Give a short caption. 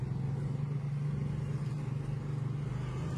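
Small motorcycle engine running steadily on the move, a steady low hum heard from on the bike.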